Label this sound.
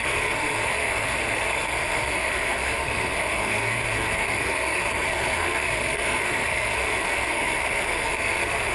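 diesel truck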